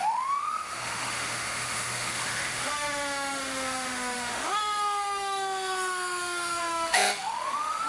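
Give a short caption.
Fire engine siren sounding as the truck passes.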